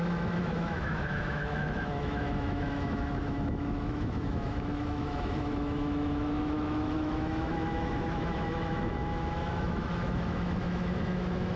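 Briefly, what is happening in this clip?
Rotax two-stroke racing kart engine at full throttle.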